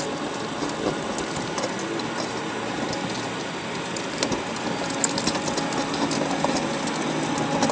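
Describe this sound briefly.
A machine running steadily, with a constant hum and many irregular sharp clicks and rattles.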